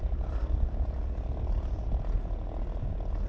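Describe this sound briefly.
Steady rumble of wind on the microphone and bicycle tyre noise while riding along an asphalt cycle path, with a constant mid-pitched hum underneath.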